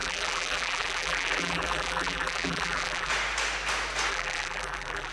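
Audience applause, many hands clapping at once, swelling at the start and fading gradually over about five seconds.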